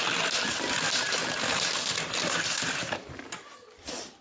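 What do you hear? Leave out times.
Rustling, knocking and clicking of hands and camera handling a Numatic Henry HVR200A vacuum cleaner and its cord on a carpet.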